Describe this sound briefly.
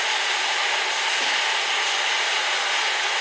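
Steady, even hiss of an electric fan running, with no change in level throughout.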